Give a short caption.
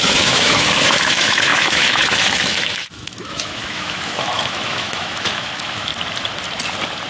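Fries dropped into hot oil in a cast-iron Dutch oven.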